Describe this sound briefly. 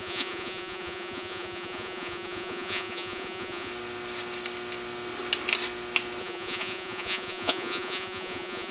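Steady faint electrical hum, with scattered light clicks and taps as a hot glue gun is worked around a plastic soda bottle cap and brake-line tube.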